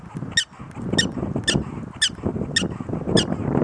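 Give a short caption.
Black-tailed prairie dog giving its repeated alarm call.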